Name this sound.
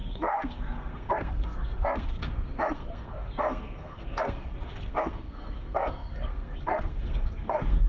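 dog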